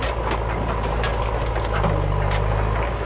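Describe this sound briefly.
JCB 3DX backhoe loader's diesel engine running steadily while its backhoe arm digs into soil, the engine note shifting briefly several times. A few sharp knocks from the digging sound over it.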